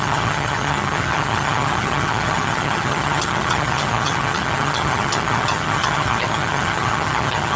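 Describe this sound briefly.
Steady idling engine drone.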